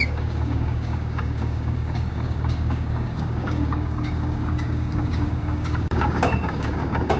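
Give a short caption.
Small Komatsu crawler bulldozer's diesel engine running steadily for most of the time.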